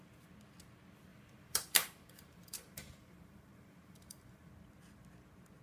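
Pens being swapped on a desk: two sharp plastic clicks close together about one and a half seconds in, then a few lighter clicks and taps, over faint room tone.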